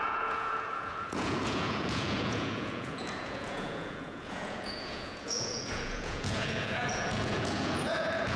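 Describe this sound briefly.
Basketball being dribbled and bouncing on a sports-hall floor during a half-court game, with players' voices calling out over the play.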